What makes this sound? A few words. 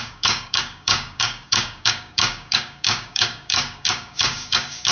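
clicks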